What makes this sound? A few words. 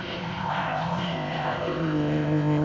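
model aircraft engine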